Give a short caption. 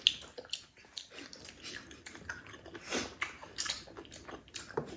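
People chewing and eating at a table, with short, irregular clicks of chopsticks and spoons.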